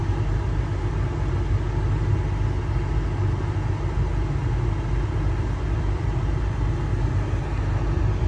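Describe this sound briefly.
Steady low rumble of a car engine idling, heard inside the cabin, with a few faint clicks.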